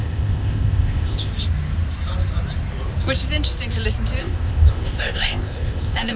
udo noll talks at Tuned City - Udo Noll talks at Tuned City
15 July, 15:57